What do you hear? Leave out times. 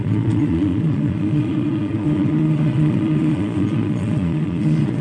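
Komatsu PC300 hydraulic excavator's diesel engine running with a steady drone while the machine digs soil with its bucket.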